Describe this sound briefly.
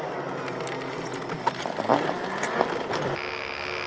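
Car engine heard from inside the cabin, its pitch rising and falling as the car accelerates and slows, with a few sharp clicks.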